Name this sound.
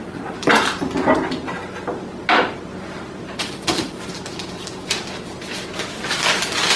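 paper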